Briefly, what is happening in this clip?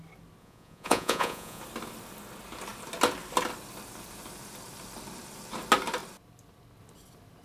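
Eggs knocking against the inside of a stainless steel pot of water as they are put in by hand: five sharp clinks over a steady hiss that starts and stops abruptly.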